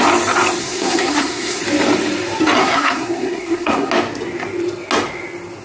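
Slotted metal spatula stirring and scraping a sizzling onion-tomato masala in a frying pan, with a few sharp knocks of the spatula against the pan, the loudest about four and five seconds in.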